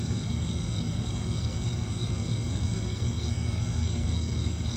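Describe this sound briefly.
Steady chorus of night-singing insects: several high, rapidly pulsing trills layered together, with a faint low hum beneath.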